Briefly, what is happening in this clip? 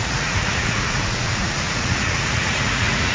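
Rushing of a waterfall and the river running over rocks below it: a steady, even wash of water noise.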